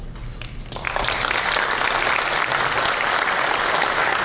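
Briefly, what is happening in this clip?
A concert band's last held low note dies away.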